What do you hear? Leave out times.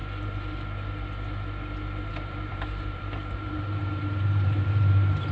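Refrigerator running with a steady hum and a faint high tone.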